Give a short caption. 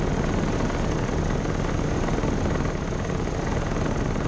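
Paramotor engine and propeller running.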